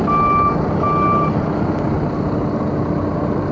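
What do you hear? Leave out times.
Ford L8000 dump truck's Cummins 8.3-litre turbo diesel six running steadily.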